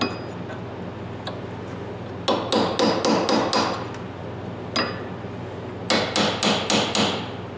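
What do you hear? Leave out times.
Hammer tapping a steel punch against a snapped-off, rust-seized piece in a ratchet head held in a bench vise, metal striking metal to drive the broken stub out.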